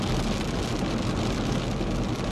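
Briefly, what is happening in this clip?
Heavy rain falling on a moving car's roof and windscreen, heard from inside the cabin, over a steady engine and the hiss of tyres on the wet road.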